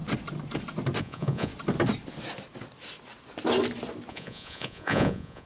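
Rapid clicking and small thuds as the clutch pedal is pumped hard. Then a thump, and a car's driver door shut with a single loud slam about four and a half seconds in.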